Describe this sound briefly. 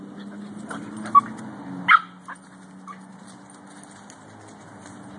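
Dogs playing, giving short, sharp yips and barks at irregular intervals.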